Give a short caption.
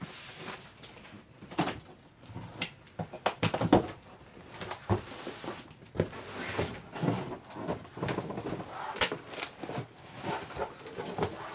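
Box cutter slicing through packing tape on a large corrugated cardboard box, with short tearing rasps of tape and cardboard mixed with many sharp clicks and knocks as the box is handled.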